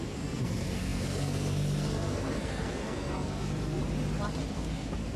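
Road traffic: a car driving past on the adjacent road, its engine and tyre noise swelling to a peak about one and a half seconds in and then fading, over steady street noise with faint voices of passers-by.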